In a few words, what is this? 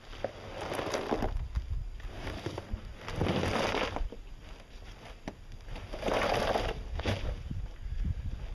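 concrete mixing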